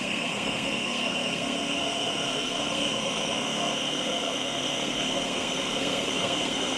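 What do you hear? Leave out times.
Press-top electric mini food chopper running continuously, puréeing white beans and jalapeños into hummus.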